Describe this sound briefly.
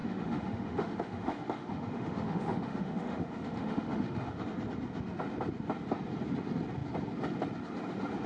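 Railway carriage running along the track.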